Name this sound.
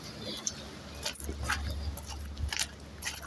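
footsteps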